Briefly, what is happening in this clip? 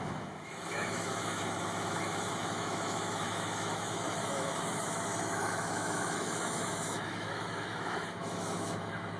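Fire engine's diesel engine running steadily, a constant low drone.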